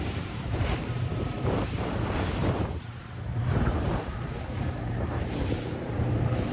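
A fibreglass fishing boat running fast through choppy sea: heavy wind buffeting the microphone and the rush of water and spray, over the steady low drone of its Mercury outboard motor.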